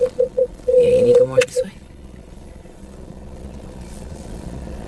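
Car parking-sensor warning tone at one pitch: a steady tone that breaks into quick beeps, goes steady again about half a second in, then gives a couple more beeps and stops about one and a half seconds in. This signals obstacles very close to the car, which is squeezing through a narrow street. The engine and tyres are heard underneath.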